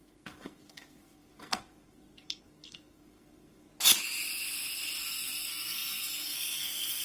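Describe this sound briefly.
Airsoft gas can pressed onto a gas blowback pistol magazine's fill valve, charging the magazine.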